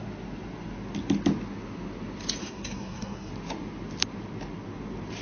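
Light clicks and taps of a utensil against dishes as a piece of chicken is served from a bowl onto a plate, with one sharper click a little past four seconds in and a short rustle near the end.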